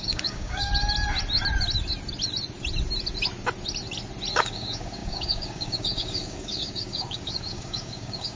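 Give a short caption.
A brood of domestic chicks peeping continuously in short high chirps, with a few short calls from the mother hen.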